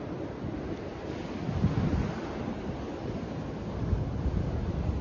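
Ocean surf breaking and washing in over the sand in a steady hiss of foam, with gusts of wind rumbling on the microphone.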